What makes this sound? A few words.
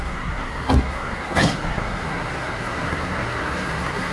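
traffic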